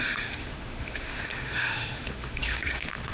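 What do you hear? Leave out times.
Sea water splashing and sloshing right at the microphone.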